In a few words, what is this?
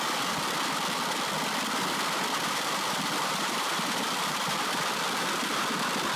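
jet engine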